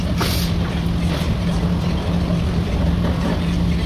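Steady low machinery hum of a body shop, with a short sharp noise about half a second in and a few faint clicks.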